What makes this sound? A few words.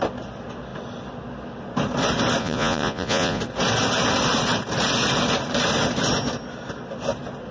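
bag rustling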